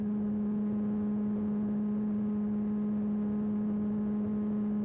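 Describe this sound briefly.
Radio-controlled model airplane's engine and propeller running at a steady high speed, heard loud and close from a camera mounted on the plane: one unchanging tone with no rise or fall in pitch.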